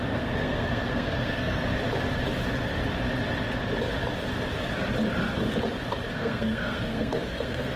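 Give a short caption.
Chopped vegetables stir-fried in a carbon-steel wok over a commercial gas wok burner. A metal ladle scrapes and clacks against the wok again and again, with frying sizzle over a steady rush of noise.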